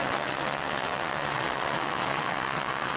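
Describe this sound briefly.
Jet airliner engines at takeoff power, a steady roar.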